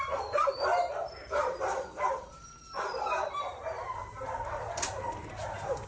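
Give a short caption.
Dogs barking in a shelter kennel area.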